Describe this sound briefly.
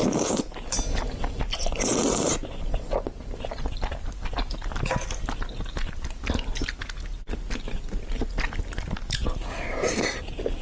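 Close-miked eating of thick noodles in black-bean sauce: wet chewing and mouth clicks throughout.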